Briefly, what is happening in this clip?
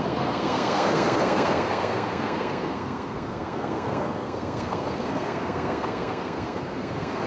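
Ocean surf breaking and washing up a beach, a steady rush that swells and fades in slow surges.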